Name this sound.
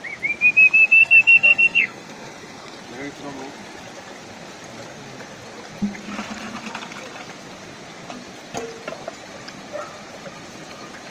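whistle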